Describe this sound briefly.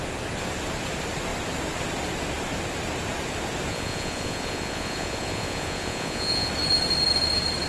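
Steady rain falling, an even hiss.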